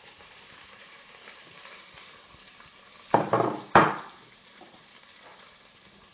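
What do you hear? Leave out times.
Carrots and green beans sizzling as they fry in a blue enamel pot and are stirred with a spatula.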